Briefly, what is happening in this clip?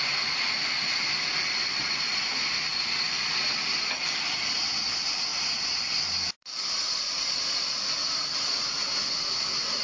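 Large vertical band saw running and cutting through dry logs: a steady, even hiss with a strong high edge from the blade in the wood.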